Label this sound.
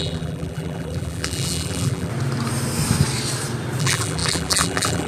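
spatula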